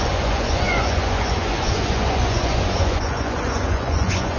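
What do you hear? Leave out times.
Forest ambience.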